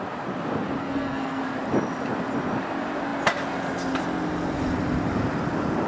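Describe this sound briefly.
Airbus A330 twin-engine jetliner on final approach to landing.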